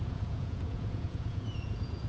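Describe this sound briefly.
Motorcycle engine running at low speed in slow, crowded traffic, a steady low drone. A few faint, short high-pitched tones sound over it.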